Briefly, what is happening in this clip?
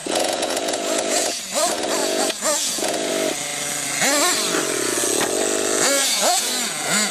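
Small nitro glow engine of a radio-controlled monster truck running at high revs.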